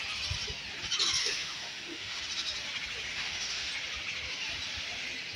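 Painted stork nesting colony: chicks' bleating begging calls over a steady high-pitched colony din, louder for a moment about a second in.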